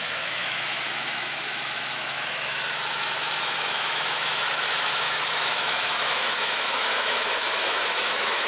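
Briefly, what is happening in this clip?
Yanmar tractor's diesel engine running as it pulls a Takakita RB-950W round baler picking up rice straw, the engine and baler working steadily.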